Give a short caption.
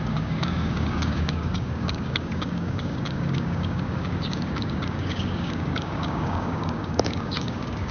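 Cat lapping and chewing a soupy treat from a small cup in close-up: a long run of quick, irregular clicks of tongue and mouth, over a steady low rumble.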